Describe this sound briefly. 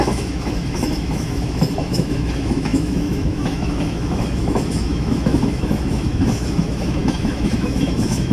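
Passenger train running along the track, heard from a coach: a steady rumble with the wheels clacking irregularly over rail joints.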